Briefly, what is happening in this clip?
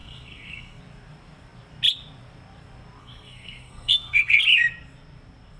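Red-whiskered bulbul singing.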